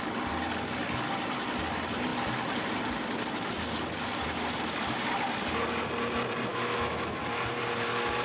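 1992 Johnson 60 hp two-stroke outboard running under way, with water rushing past the hull and wind on the microphone. A higher steady tone joins the engine note about five and a half seconds in as the boat picks up speed.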